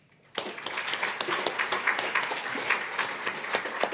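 Audience applauding, starting abruptly about half a second in and going on steadily as a dense patter of many hands clapping.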